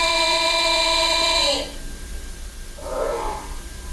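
A steady held pitched tone with several overtones, starting suddenly and lasting almost two seconds, followed about three seconds in by a brief fainter sound, from audio played back through a computer audio-stretching app.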